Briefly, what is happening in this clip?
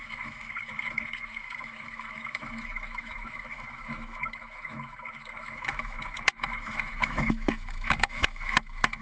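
Water rushing and slapping along a Solo sailing dinghy's hull, with wind on the microphone.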